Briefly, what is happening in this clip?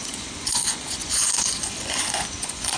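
A person biting and chewing a crisp fried goldfinger snack.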